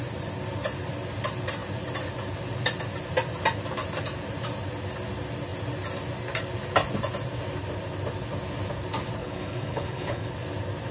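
Chicken and onion sizzling as they are stir-fried in a wok, over a steady low hum. A metal spatula and bowl clink and knock against the wok a dozen or so times, briefly ringing, the loudest knock about two-thirds of the way through.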